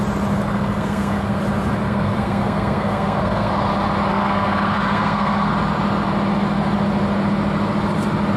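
Diesel power of a slow-moving railway ballast cleaner running as it rolls along the track: a steady low hum with a broad rumble that swells slightly about halfway through as the machine draws nearer.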